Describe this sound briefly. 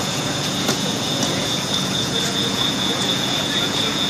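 Insects trilling steadily in a faint high drone, over a low background hum.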